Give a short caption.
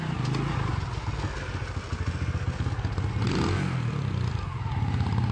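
Quad bike engine running as it is ridden.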